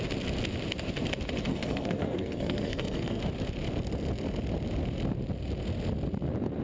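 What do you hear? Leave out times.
Loud, steady rumble of wind on a helmet camera's microphone, from the airflow of a skydiver's descent under an open parachute canopy.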